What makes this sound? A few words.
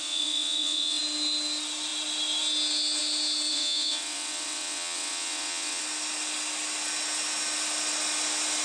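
router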